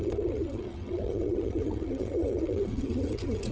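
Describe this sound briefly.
Domestic pigeons cooing continuously, several voices overlapping, in a small enclosed loft.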